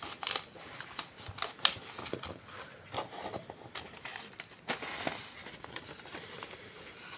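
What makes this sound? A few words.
paper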